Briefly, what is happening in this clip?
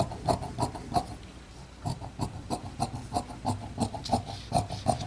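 Fabric shears cutting through rayon fabric.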